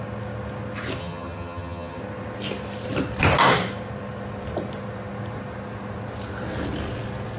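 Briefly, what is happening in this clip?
A burbot being skinned and handled by hand on a plastic cutting board: faint wet handling noises and small clicks over a steady hum.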